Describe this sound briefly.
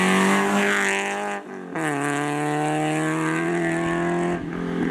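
Renault Clio Sport rally car's engine at speed.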